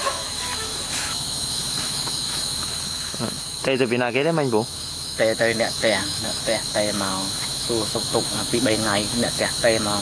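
Night insects trilling in a steady, high-pitched chorus, with people's voices heard from about three and a half seconds in.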